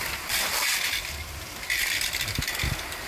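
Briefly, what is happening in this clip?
Hand pump pressure sprayer giving repeated short hissing squirts at uneven intervals as it is sprayed onto sheep and goats, with rustling in the straw underfoot.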